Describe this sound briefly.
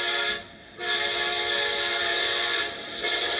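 Horn of an Amtrak P42DC diesel locomotive blowing a series of long blasts.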